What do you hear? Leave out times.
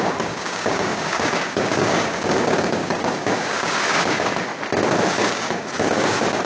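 Aerial fireworks display: a dense barrage of bangs and crackling.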